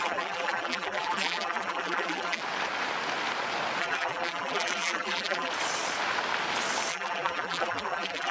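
Landslide debris, rocks and loose earth, sliding and trickling down a steep slope, heard as a steady rain-like hissing clatter. A few brief hissy spurts come through about halfway in and near the end.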